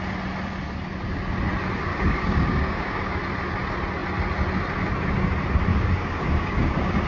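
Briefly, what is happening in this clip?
Heavy utility bucket trucks' diesel engines idling steadily.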